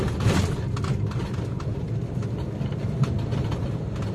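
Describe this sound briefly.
Steady low rumble of a car's engine and tyres on the road, heard from inside the cabin while driving.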